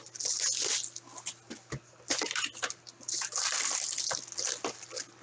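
Crinkling, rustling and tearing of packaging, with scattered clicks and taps, as a Series 1 baseball card hobby box and its packs are opened. A faint steady hum runs underneath.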